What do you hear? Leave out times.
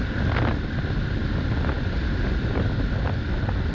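Wind rushing over the microphone on a moving Honda NC750X motorcycle, with the bike's parallel-twin engine running steadily underneath.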